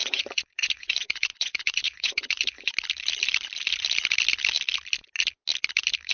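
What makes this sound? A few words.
rattle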